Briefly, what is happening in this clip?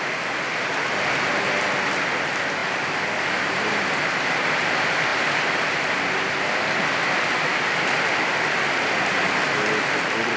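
Very heavy rain falling in a loud, steady downpour, with runoff pouring off the roof edge and splashing onto the wet paved walkway.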